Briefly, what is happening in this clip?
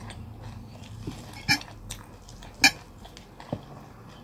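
A person chewing chicken eaten by hand, with sharp wet mouth clicks and smacks.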